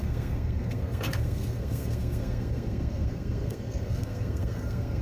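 A steady low rumble, with two light clicks, one at the start and one about a second in, as a rubber drive belt is worked by hand over the engine's pulleys.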